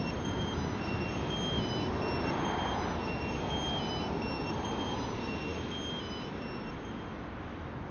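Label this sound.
siren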